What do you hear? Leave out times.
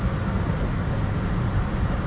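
Steady low vehicle rumble at an even level.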